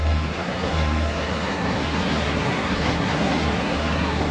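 Twin outboard motors running steadily at low speed, with the boat's wake rushing and wind buffeting the microphone.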